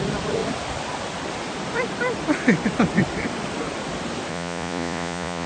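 Small Lake Michigan waves breaking and washing up on a sandy beach: a steady rush of surf, with wind on the phone's microphone. About two seconds in, a few short voice calls fall in pitch over about a second.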